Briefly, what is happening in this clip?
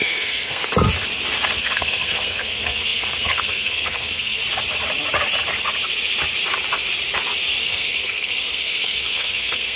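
High, steady chirring of forest insects.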